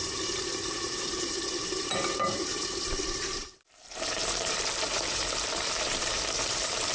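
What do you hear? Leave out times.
Tuna and squid-ink sauce sizzling gently in a stainless steel pan while it is stirred with a silicone spatula, with a sharp knock now and then.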